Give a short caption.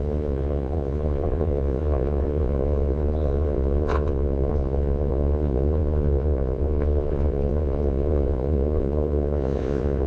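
Steady low rumble of wind and road vibration on an action camera moving along a paved street, likely mounted on a bicycle.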